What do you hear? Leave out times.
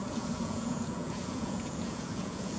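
Motor vehicle traffic.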